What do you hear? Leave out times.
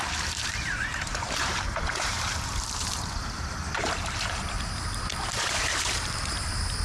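A hooked redfish splashing and thrashing at the surface beside a kayak.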